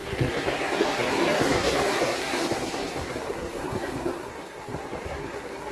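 Sea surf breaking and washing over wet sand. A wash swells about two seconds in and then eases off, with wind buffeting the microphone.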